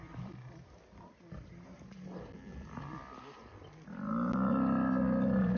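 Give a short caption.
Lions growling as they hold down an African buffalo in shallow water.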